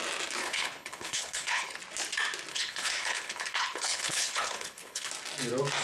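Latex modelling balloons squeaking and crackling as hands twist and handle them: an irregular run of short rubbing squeaks and clicks.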